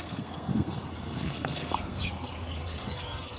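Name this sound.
songbird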